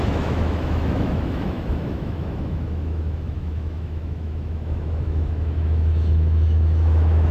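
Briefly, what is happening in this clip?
Atlantic Ocean surf.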